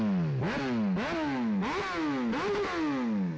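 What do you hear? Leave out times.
Honda CBR1000RR SC57 inline-four with an aftermarket LeoVince exhaust, revved hard in quick throttle blips while the bike stands still.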